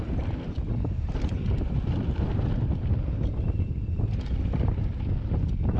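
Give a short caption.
Wind buffeting the camera microphone during a fast mountain-bike descent, with the tyres of a Santa Cruz Nomad rumbling over a dirt trail and scattered knocks and rattles as the bike hits bumps.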